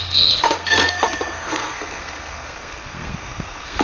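Metal parts of an opened hermetic fridge compressor clinking and knocking as they are handled, with a short ringing tone about a second in. Quieter from about two seconds on.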